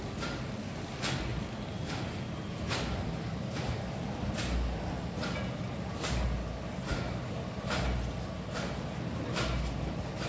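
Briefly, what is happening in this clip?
Fully automatic paper bag making machine running.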